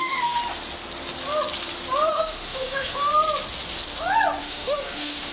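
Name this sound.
rain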